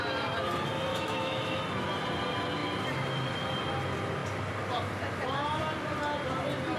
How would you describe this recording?
"Le Carrousel in Bryant Park, specially created to complement the park's French classical style, is an homage to both European and American carousel traditions."